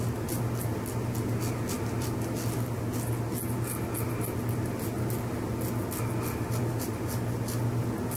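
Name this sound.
safety razor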